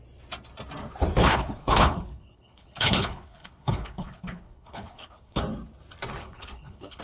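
Aluminum Werner ladder clanking and rattling against a pickup truck bed as it is pulled out and lifted, with a few loud knocks in the first half and lighter clatters after.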